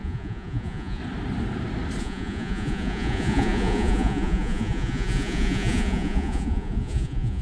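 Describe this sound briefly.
Motor vehicle traffic driving past close by.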